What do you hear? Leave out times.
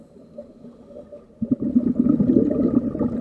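Scuba regulator exhaust bubbles from the filming diver's breathing underwater.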